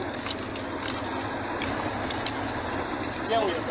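Military vehicle driving fast over rough, muddy ground, heard from inside the cab: steady engine and road noise with scattered knocks.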